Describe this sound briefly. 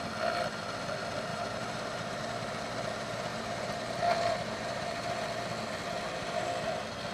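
CNC milling machine's end mill cutting a pocket into a metal plate.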